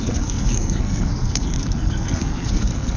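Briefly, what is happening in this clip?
A flock of Canada geese splashing and dabbling in the shallows, with goose calls, over a steady low rumble.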